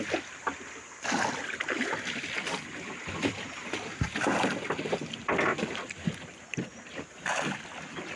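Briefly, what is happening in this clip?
Small boat sitting on calm water, with soft lapping at the hull and irregular knocks and rustles of things being handled on board.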